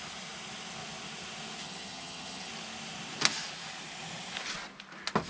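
Cooling fan of a VD-200 air-cooled hot knife running with a steady whir and faint hum while the heated blade cuts through XPS foam board. A sharp click comes about three and a half seconds in. The whir stops a little after four and a half seconds in, followed by a few knocks as the knife is handled.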